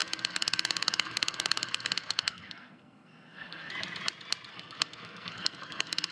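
High-tension spark from a Model K Ford Holley magneto snapping across a wide air gap from its wire lead to a metal disc: a rapid train of sharp cracks that breaks off about two and a half seconds in, then starts again.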